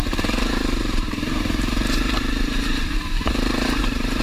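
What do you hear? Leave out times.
Honda CRF250L's single-cylinder four-stroke engine running at low trail speed, with scattered knocks and clatter as the bike crosses loose rocks.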